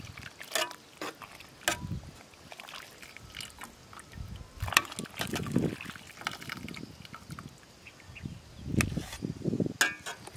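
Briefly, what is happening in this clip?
Metal tongs clinking against a steel cooking pot as boiled pig intestines are lifted out of the broth, with wet dripping and splashing as they come out of the liquid. Sharp clinks come singly or in quick clusters.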